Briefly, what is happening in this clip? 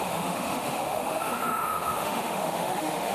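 Diesel passenger train passing close by.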